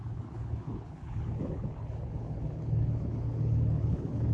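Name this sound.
boat engine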